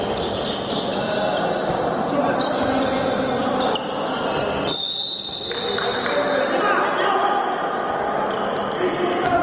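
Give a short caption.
Handball bouncing and slapping on a sports-hall floor amid players' shouts, echoing in the large hall.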